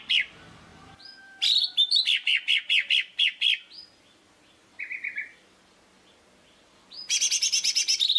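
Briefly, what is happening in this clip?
Lesser green leafbird (cucak ijo mini) singing.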